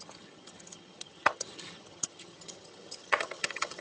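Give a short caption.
Irregular sharp clicks and clinks of small hard craft tools being handled: paintbrushes, pliers and little glass enamel-paint bottles picked up, opened and set down on a tabletop.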